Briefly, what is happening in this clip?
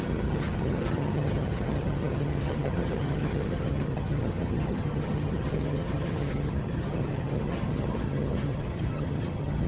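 Freight train's open-top gondola cars rolling past on steel wheels, a steady heavy rumble with sharp wheel clicks.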